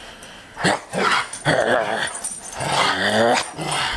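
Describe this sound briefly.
Airedale terrier growling in play, a string of uneven growls whose pitch rises and falls.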